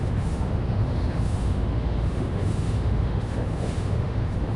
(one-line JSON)
{"title": "大安公園, Taipei City - In the park", "date": "2015-06-18 17:18:00", "description": "In the park, Old people, Sweep the floor\nZoom H2n MS+XY", "latitude": "25.04", "longitude": "121.54", "altitude": "15", "timezone": "Asia/Taipei"}